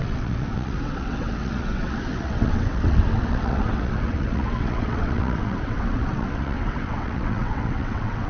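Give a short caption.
Cars passing on a road over a steady traffic hum.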